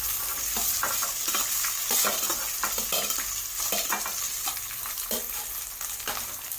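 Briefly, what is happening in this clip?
Hot oil tempering sizzling in a kadai as cooked rice is tipped in on top, with scattered light taps and scrapes as the rice is pushed off a metal plate into the pan.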